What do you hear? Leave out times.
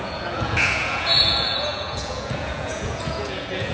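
Basketball bouncing on a hardwood gym floor as players dribble, the bounces echoing in a large hall. Voices from the court and sidelines run underneath, with a few short high-pitched squeaks.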